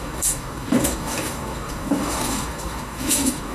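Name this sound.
knocks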